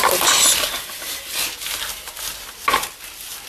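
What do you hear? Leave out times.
Gloved hands working wet, lightener-coated hair in a salon shampoo basin, making soft wet squishing and rubbing sounds with a few small clicks. The lightener is being emulsified with water on the hair.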